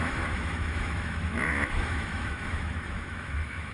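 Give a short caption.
Honda motocross bike's engine revving up and down as it is ridden hard around a dirt track, its pitch climbing and dropping with throttle and gear changes.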